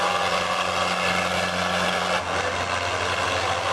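Two farm tractors' diesel engines running hard at full load, pulling against each other in a tug-of-war, with a steady loud low drone. One of the engine notes drops away about two and a half seconds in.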